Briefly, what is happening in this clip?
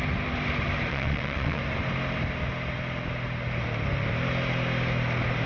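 Honda CBR500R's parallel-twin engine running at road speed, heard from on the bike over steady road and wind rush.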